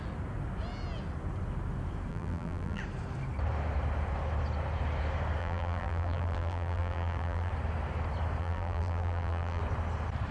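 Outdoor field ambience: a few short rising-and-falling animal calls in the first three seconds. After a cut about three and a half seconds in, a louder steady hiss over a low rumble takes over, with a few faint high chirps.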